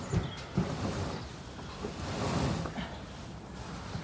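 A straw bale being shifted by hand: two dull thuds near the start, then rustling straw about two and a half seconds in.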